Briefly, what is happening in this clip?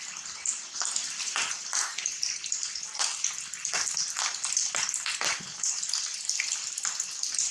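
Rain dripping onto leaves.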